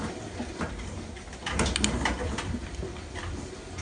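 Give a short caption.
Front-loading washing machine drum turning slowly with wet laundry in the rinse water.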